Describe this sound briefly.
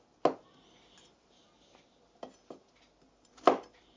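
Kitchen knife cutting mushrooms on a chopping board.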